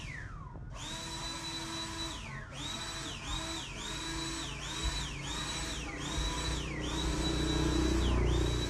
Sound effects > Other mechanisms, engines, machines
Máy Thỏi Không Khí - Air Blow Machine 1
Air blow machine for clean house. iPhone 7 Plus 2026.01.20 16:34